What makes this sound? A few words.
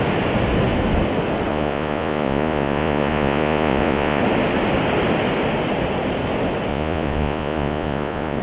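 outdoor ambience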